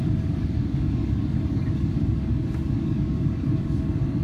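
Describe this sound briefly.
Cabin noise of a Boeing 777-300ER climbing after take-off: the steady roar of its GE90-115B turbofan engines and the airflow, with a thin steady whine held above it.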